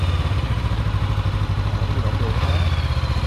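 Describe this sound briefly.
Motorcycle engine running steadily under way, a low, fast throb that holds through without a clear rev change.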